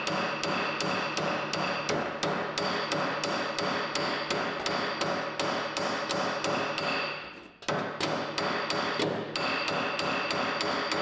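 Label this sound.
hammer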